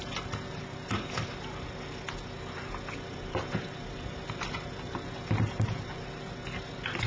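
Small plastic clicks and taps from the clip-fastened plastic housing of an Electrolux Dishlex DX302 dishwasher control module as its side clips are lifted and the case is worked open. The clicks are scattered, with a quick cluster near the end.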